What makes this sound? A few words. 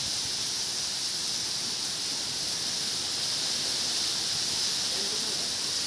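rain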